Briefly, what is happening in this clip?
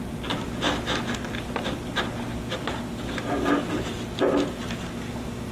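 Handling noise from a rectangular coax entry port panel with its cushion and coax runs being turned over in the hands: rubbing, light clicks and knocks.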